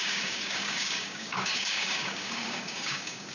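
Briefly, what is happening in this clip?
Light metallic clinks and rattles from a wire pet cage as a dog shifts about on its wire floor beside a rabbit.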